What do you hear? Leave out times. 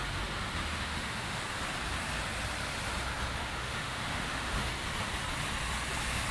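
Cars driving through floodwater, their tyres spraying and hissing steadily through the standing water.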